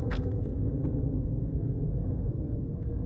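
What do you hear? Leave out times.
Footsteps on a dirt forest trail, heard as scattered soft clicks.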